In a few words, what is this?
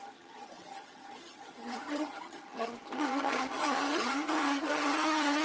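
juicer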